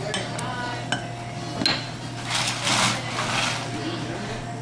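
Wooden muddler knocking and grinding in a glass as strawberries and lemon wedges are muddled: a few sharp knocks against the glass, the loudest about two seconds in, then a short rustling scrape.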